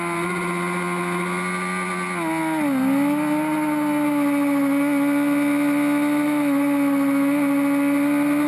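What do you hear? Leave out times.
Honda CBR600RR's inline-four engine running hard at high revs under the rider.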